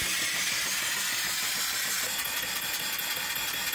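Small mill steam engine with a 3-inch bore and 4-inch stroke running steadily at about 200 RPM, belt-driving an alternator spinning at well over 1,000 RPM; a steady hiss with a fast, even mechanical beat.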